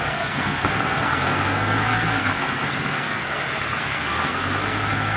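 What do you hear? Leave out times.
JCB 2DX backhoe loader's diesel engine running and revving up and down in surges as it works the loader arm and drives.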